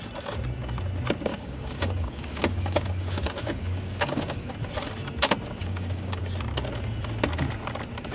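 Irregular plastic clicks and knocks as a Saab 9-3 driver door module (window switch unit) is handled and pushed into the door panel's armrest, working it onto its locking tabs.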